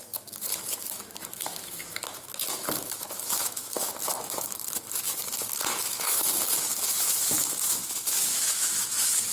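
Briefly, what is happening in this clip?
Plastic shrink-wrap being picked at and peeled off a trading-card box, crinkling and tearing.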